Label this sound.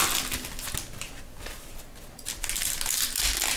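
card pack wrapper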